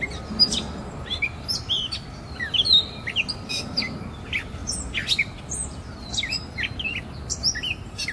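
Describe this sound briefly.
Gray catbird singing.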